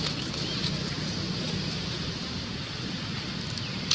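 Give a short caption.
Steady outdoor background noise, mostly a low rumble, with a few faint clicks.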